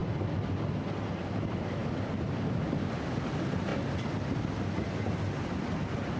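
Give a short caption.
Narrow-gauge steam train running steadily, heard from an open coach: a continuous rumble of the coaches with wheels clicking over the rails.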